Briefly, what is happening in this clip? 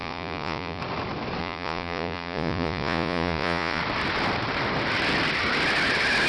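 Wind rushing over a handheld camera's microphone on a moving ski slope, a steady noisy rush that builds louder throughout.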